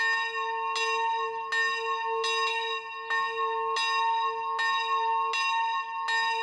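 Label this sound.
church bell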